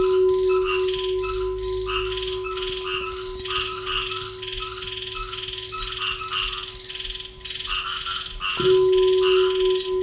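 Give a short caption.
A chorus of frogs croaking in rapid pulses throughout.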